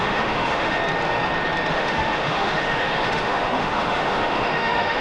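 HO scale model diesel locomotives running with onboard sound: a steady engine drone with a constant high whine.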